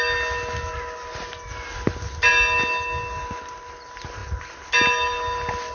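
Church bell tolling: three strokes about two and a half seconds apart, each ringing out and fading before the next.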